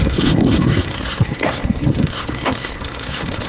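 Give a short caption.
Shimano Saragossa spinning reel clicking irregularly while a hooked bluefin tuna pulls hard on the bent rod.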